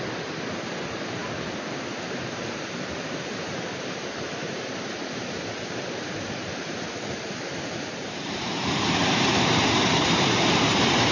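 Waterfall: fast water rushing and churning over stepped rock ledges, a steady noise with no break. About eight and a half seconds in it gets louder and brighter.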